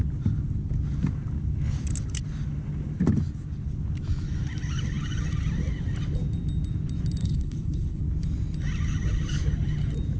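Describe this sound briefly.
Spinning reel cranked against a hooked fish.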